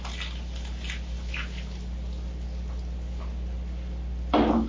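Butter melting in a hot, preheated frying pan, sizzling and foaming with scattered small crackles over a steady low hum. A brief louder burst of noise comes about four and a half seconds in.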